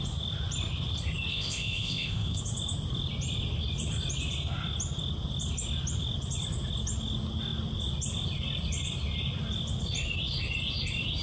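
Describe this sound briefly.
Night insect chorus: a steady, rapidly pulsing cricket trill, with short high chirps repeating over it and a steady low rumble beneath.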